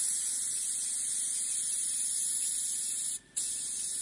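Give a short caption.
HVLP spray gun hissing in a test spray of water-based paint thinned with about 10% water.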